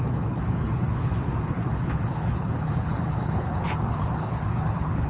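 Steady low rumble of city background noise, with no nearby vehicle passing, and a faint steady high whine above it.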